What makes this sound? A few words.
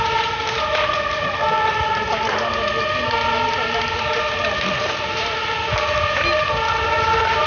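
siren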